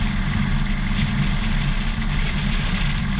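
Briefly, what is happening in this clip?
Harley-Davidson Dyna Fat Bob's air-cooled V-twin engine running steadily under the rider.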